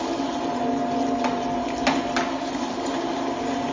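A #22 stainless-steel electric meat grinder running with a steady hum while meat is fed through it and minced, with a few light knocks about one and a half to two and a half seconds in.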